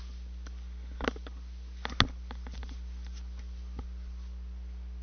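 Steady low electrical hum of the recording, with a few brief clicks about one and two seconds in and a fainter one near the end.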